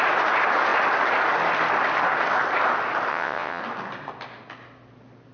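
A congregation applauding. The clapping fades away about four and a half seconds in, leaving quiet room tone.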